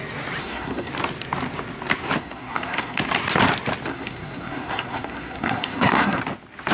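Handling noise: rustling, light knocks and a hand brushing over cardboard firework boxes, with a louder scrape about six seconds in.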